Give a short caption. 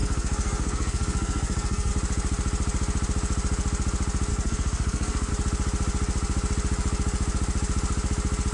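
Trials motorcycle engine idling steadily.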